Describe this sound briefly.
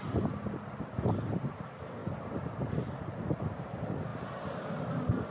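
Wind buffeting the microphone over a steady, faint, droning hum.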